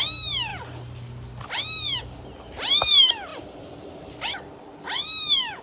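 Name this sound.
cat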